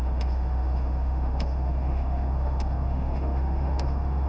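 Cabin noise of a square-body Volkswagen Gol with a 1.6 CHT engine cruising on a wet road: a steady low engine and road drone with tyre hiss, and a light tick about once every second and a bit.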